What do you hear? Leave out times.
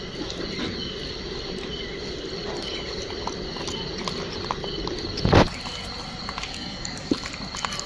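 Steady high-pitched insect chirring in the background.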